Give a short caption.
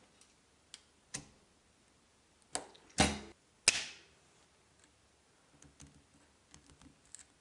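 Bike-workshop handling sounds: metal parts clicking and clinking and a shift cable rubbing as a Shimano Deore XT rear derailleur is fitted and its cable threaded through. Scattered short clicks and scrapes throughout.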